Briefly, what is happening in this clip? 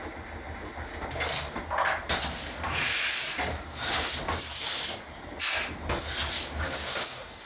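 Vintage Heidelberg platen letterpress running, with a steady motor hum and a hiss of air at short, fairly regular intervals as the press cycles.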